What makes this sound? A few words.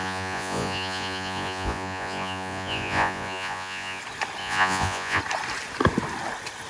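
horse hooves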